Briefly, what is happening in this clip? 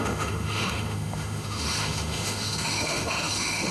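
Spare engine parts being handled in their packaging.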